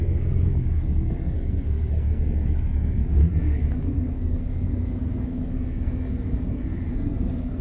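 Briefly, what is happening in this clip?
Ferrari Dino 308 GT4 NART race car's V8 engine running with a steady, deep rumble, without sharp revs.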